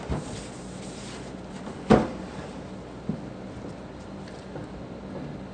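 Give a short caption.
Scattered knocks and clunks of a clear plastic tub and utensils being handled on a stainless steel worktop.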